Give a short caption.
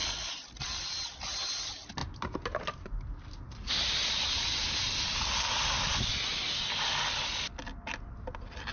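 Two long spells of steady hiss from a hose spraying water over an OMC sterndrive, broken by runs of quick ratchet clicking as bolts on the drive are worked.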